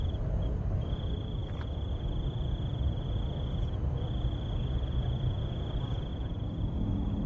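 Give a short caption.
A cricket trilling.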